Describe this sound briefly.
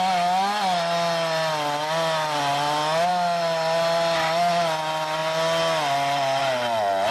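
Jonsered two-stroke chainsaw cutting through a pile of boards at high throttle, its engine pitch wavering down and back up as the chain bites into the wood.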